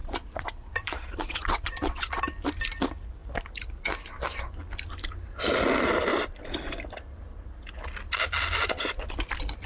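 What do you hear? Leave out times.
Noodles and broth slurped from a wooden spoon, several long slurps, between stretches of chewing. Small clicks and scrapes of the spoon and chopsticks against a glass bowl.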